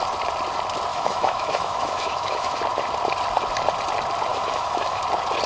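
Wood-fired Kelly Kettle coming to the boil: a steady rushing boil with the fire in its base crackling in small, irregular pops. A louder hiss starts suddenly near the end as the water begins bubbling over.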